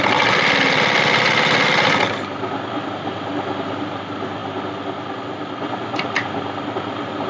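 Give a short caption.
Sewing machine stitching in two runs.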